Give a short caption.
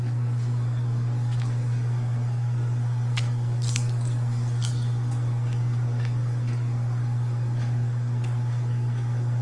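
A steady low hum runs throughout, with a few faint clicks and crunches of someone eating a salad.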